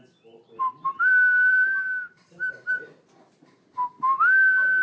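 Troupial whistling loudly: a couple of short lower notes rise into a long, steady high note about a second long, and the phrase comes twice with short notes between.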